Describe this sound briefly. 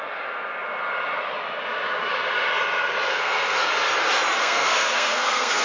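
Twin-engine jet airliner on landing approach passing low overhead.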